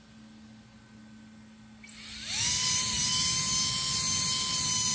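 3D-printed 20 mm electric ducted fan spooling up about two seconds in, its pitch rising quickly, then running at a steady, high-pitched whine with a loud rush of air.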